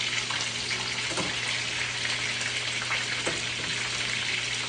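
Hot grease sizzling steadily around coated food frying in a pan on the stove.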